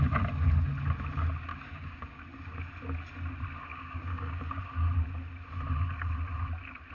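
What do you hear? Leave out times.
Onboard sound of a Farr 40 racing sailboat under way: water rushing along the hull and wind, surging and easing.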